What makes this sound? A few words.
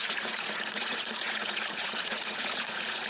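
stream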